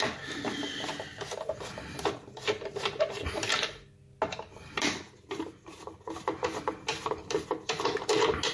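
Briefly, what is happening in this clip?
Screwdriver turning out the cover screws of a plastic electrical enclosure: a run of irregular clicks and scrapes of metal on plastic.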